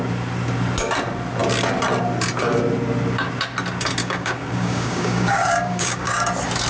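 Hand wrench working the bolts on a Subaru Forester's exhaust mid-pipe flange to loosen them, with a run of sharp metal clicks and clinks from tool on bolt and some short metallic ringing near the end, over a steady low hum.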